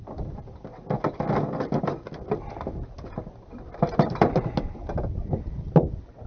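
Hands working a landed fluke and its rig free of a mesh landing net with a metal hoop on a fiberglass boat deck: irregular rustling, scraping and knocks, with one sharp knock near the end.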